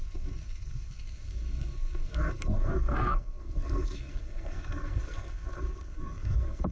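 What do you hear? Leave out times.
Water heard underwater: a steady low rumble of moving water with scattered sharp clicks and a couple of brief brighter swells.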